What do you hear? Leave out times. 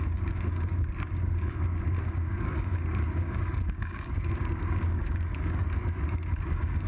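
Steady low wind and road rumble picked up by a GoPro action camera mounted on a bicycle's seat post as the bike rolls along a paved road, with a few small knocks from bumps.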